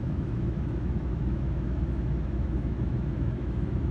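Steady low rumble of a stationary GO Transit commuter train, heard from inside the coach.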